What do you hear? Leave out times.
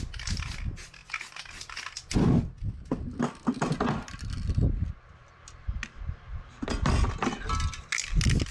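A stencil sheet rustling and crinkling as it is moved and pressed flat by hand, with bursts of hissing from an aerosol spray-paint can sprayed over it.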